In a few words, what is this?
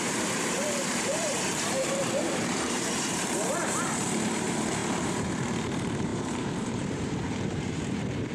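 kart engine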